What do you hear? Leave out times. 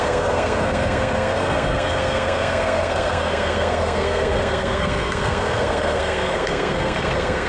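Beta RR 300 two-stroke single-cylinder motorcycle engine running steadily.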